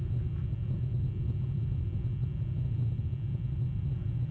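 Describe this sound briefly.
A steady low rumble on an outdoor nest-camera microphone.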